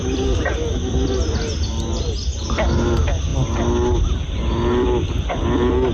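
Swamp frogs calling, a low pitched call repeated roughly every second, with birds chirping faintly over them.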